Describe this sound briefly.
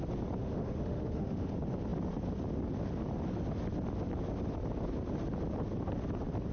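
Loud, steady wind and road noise from a moving car, with wind blowing on the microphone.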